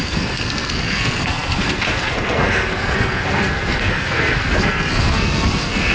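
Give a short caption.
Wind buffeting the microphone over the rumble of a Yeti SB150 full-suspension mountain bike being ridden over rough ground, with frequent short knocks and rattles as it hits bumps.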